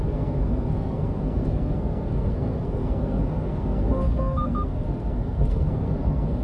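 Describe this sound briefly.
Steady low driving rumble of a 1-ton refrigerated box truck at road speed, engine and tyre noise heard from inside the cab.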